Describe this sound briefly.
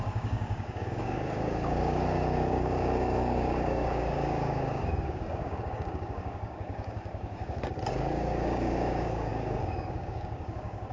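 Motorbike engine and street traffic noise, continuous.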